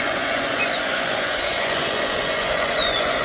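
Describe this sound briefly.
Handheld craft heat gun blowing steadily, a continuous fan-and-hot-air hiss, as it melts the petals of a fabric flower. A few short bird chirps come through over it.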